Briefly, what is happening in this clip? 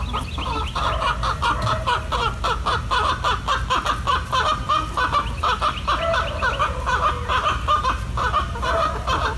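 Chickens clucking in a long rapid run of clucks.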